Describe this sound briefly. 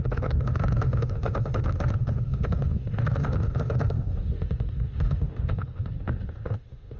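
A Toyota Tacoma pickup driving away up a dirt road, its engine hum fading.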